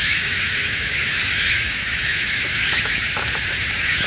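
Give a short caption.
Steady chorus of summer insects, an even high hiss-like drone.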